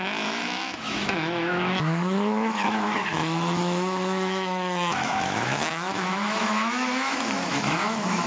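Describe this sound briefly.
Race car engines revving hard, pitch rising and falling repeatedly with throttle and gear changes, with tyre squeal as the cars slide through corners.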